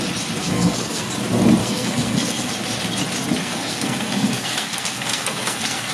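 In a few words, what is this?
thunder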